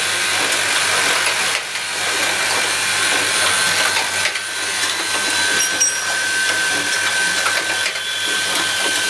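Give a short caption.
Automatic switch assembly machine running: a steady low hum under dense, continuous rattling and clicking of parts and mechanisms.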